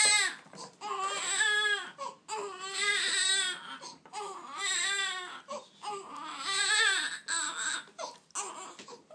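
Newborn baby crying in a series of wails, each about a second long, with short gasping breaths between them; the cries grow weaker and more broken near the end.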